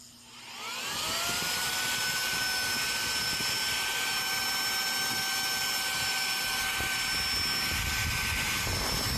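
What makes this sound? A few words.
handheld vacuum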